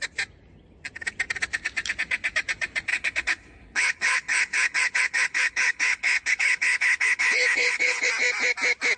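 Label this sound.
duck call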